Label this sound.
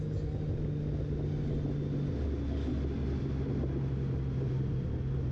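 motorcycle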